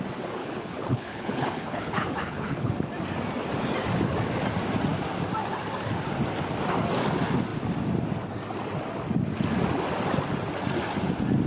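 Sea surf washing against a rocky shore, with wind buffeting the microphone in uneven gusts.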